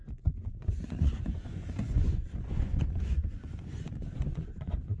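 Rustling and low rumbling handling noise with a few soft knocks, as a car seat cushion is pressed down by hand and its cover's retaining clip is worked into place underneath.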